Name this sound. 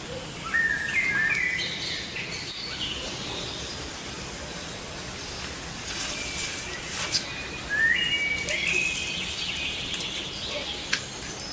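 birds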